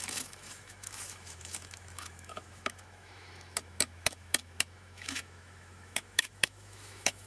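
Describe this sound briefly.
Metal tweezers clicking and tapping against hardened lead and eggshells.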